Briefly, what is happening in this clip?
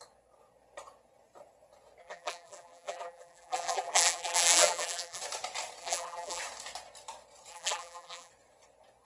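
Sheet of printer paper being torn and crumpled by hand in several bursts, with small clicks and handling noises between them.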